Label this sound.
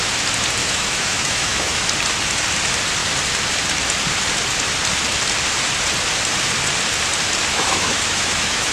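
rain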